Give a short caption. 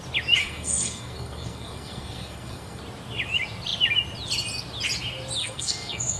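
Small birds chirping over and over, many short quick chirps and whistled notes that rise and fall, over a faint low steady hum.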